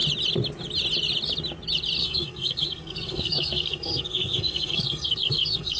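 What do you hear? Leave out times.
A brood of young Aseel chicks peeping continuously, many rapid high peeps overlapping.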